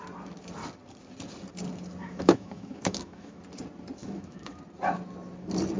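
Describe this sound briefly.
Scattered small clicks and light rattling from wires, plug connectors and a screwdriver being handled on a circuit board.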